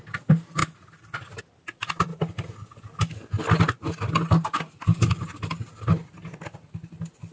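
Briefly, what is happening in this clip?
Irregular clicks, taps and light knocks as hands handle a 24 V switching power supply's circuit board and its aluminium case, lifting the board out of the case.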